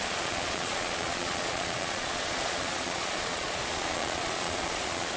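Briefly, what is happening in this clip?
Rough-sea surf breaking and washing over shoreline rocks: a steady, unbroken rush of churning water.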